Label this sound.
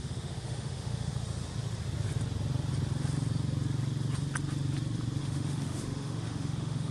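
engine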